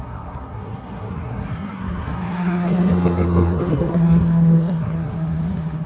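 A motor vehicle passing on the street: its engine noise swells over the first few seconds, peaks around the middle, then eases off.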